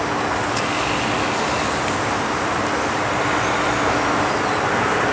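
Steady rushing background noise that grows slightly louder, with a faint steady hum underneath.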